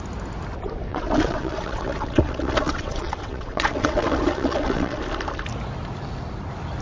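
Water splashing and sloshing beside a fishing boat on a river, with a few sharper splashes in the middle, over a steady low rumble.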